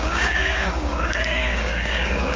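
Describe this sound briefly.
Newborn kittens and their mother crying.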